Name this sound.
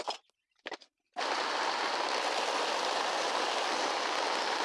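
jigsaw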